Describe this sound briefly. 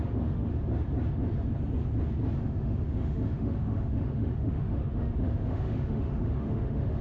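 Steady running noise of a moving freight train heard from aboard an intermodal well car: steel wheels on the rails and the car rattling.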